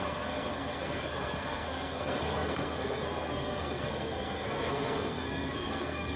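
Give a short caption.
Steady drone of running machinery.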